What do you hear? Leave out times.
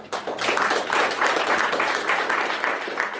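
Audience applauding.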